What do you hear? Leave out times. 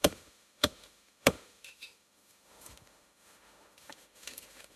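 A blade chopping into wood.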